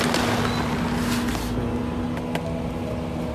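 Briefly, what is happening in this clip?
Scattered rustles, crackles and light metallic clinks of discarded pet-food bags, boxes and cans of cat food being shifted in a dumpster, over a steady low hum.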